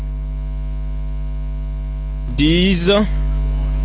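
Steady electrical mains hum with a buzzy row of overtones, starting abruptly just after the beginning, with a short spoken sound through the microphone about two and a half seconds in.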